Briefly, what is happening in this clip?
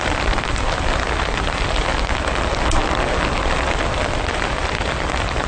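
Steady rain falling, an even hiss scattered with the ticks of individual drops landing close by.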